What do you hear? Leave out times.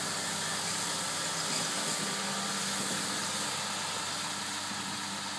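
Valtra tractor's diesel engine running under load while an Elho disc mower-conditioner cuts grass: a steady engine hum under a dense high whirring hiss.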